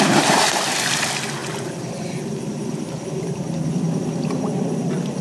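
A large dog plunging into a swimming pool with a loud splash just after the start, the splash fading over about a second and a half into steady lapping and sloshing of pool water as the dog swims underwater.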